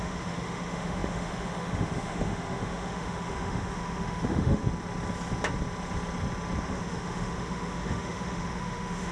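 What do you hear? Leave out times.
Heavy machinery running with a steady hum, while a post-tensioning jack works on a concrete beam.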